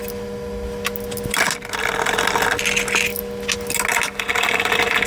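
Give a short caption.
Scattered clicks, knocks and rustles of hands working circuit boards and ribbon cables out of a plastic instrument case, with a few sharper knocks among them. A faint steady hum runs underneath.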